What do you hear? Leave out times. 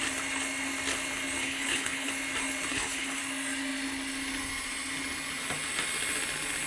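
A hand mixer over 40 years old, running steadily with its beaters whipping egg whites to stiff peaks in a bowl.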